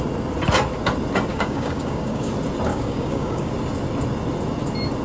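Inside a Shimatetsu route bus: the engine and road noise make a steady low rumble. A series of irregular clicks and knocks comes in the first three seconds, the strongest about three-quarters of a second in.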